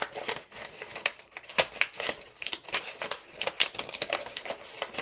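Sheet of origami paper being opened, pressed and creased by hand, with irregular crisp crinkles and crackles.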